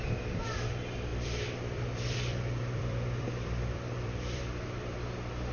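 Steady low electrical hum of an aquarium pump, with a soft airy hiss of bubbling water rising and falling over it a few times.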